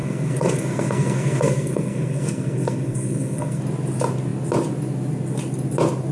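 Hand rubbing oil into dry flour in a stainless-steel bowl, a faint rustle broken by scattered light clicks as the hand knocks the steel. A steady low hum runs underneath.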